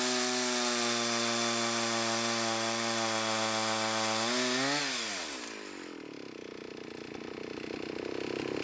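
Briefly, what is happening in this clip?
Two-stroke chainsaw at full throttle bucking a hickory log, cutting hard with a chain that is not sharp, its engine note sagging and recovering under the load.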